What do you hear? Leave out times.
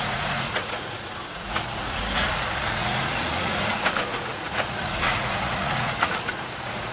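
Heavy log truck with a full load of timber working slowly through deep mud, its diesel engine labouring under load, with frequent knocks and clunks and a faint high whine that rises and falls now and then.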